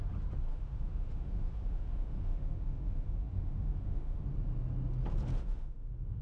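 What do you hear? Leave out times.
Car cabin sound while driving: heavy, steady low rumble of engine and road.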